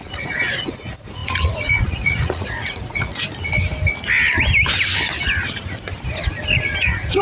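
Birds chirping and whistling now and then, busiest about four to five seconds in, over a faint low rumble.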